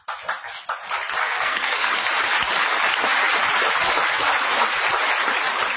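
Audience applauding: dense clapping that builds within the first second, holds steady and thins out near the end.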